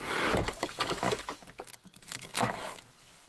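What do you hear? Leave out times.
Food being prepared on a wooden cutting board: scattered knocks and taps of a knife and vegetables being handled and cut.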